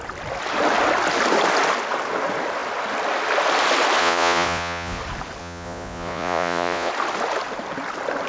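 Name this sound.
ocean waves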